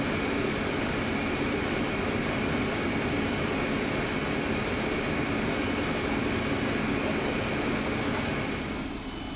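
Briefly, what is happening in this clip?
Heavy truck engines running steadily.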